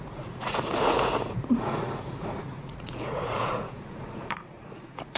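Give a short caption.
Close-up eating of spicy instant noodles: chewing with scattered sharp clicks.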